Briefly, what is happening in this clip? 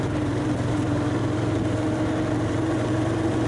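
ATV four-wheeler engine running at a steady pitch while riding along a dirt trail.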